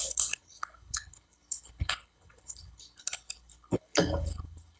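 Close-up chewing of pork rib meat eaten by hand, with many short, wet mouth clicks and smacks. A louder, lower sound comes about four seconds in.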